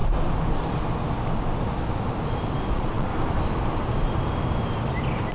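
Steady hum of many honeybees from an open hive and a bee-covered frame; the colony has no queen.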